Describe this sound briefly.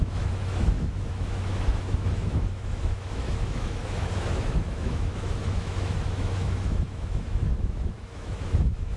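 Wind buffeting the microphone in gusts on the deck of a moving harbour tour boat, over the steady low hum of the boat's engine.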